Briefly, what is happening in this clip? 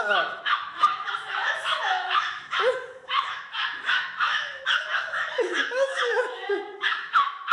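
Two pinschers, an adult and a puppy, barking at each other in rapid, nonstop bursts of angry yapping.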